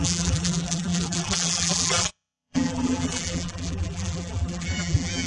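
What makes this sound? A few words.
animal call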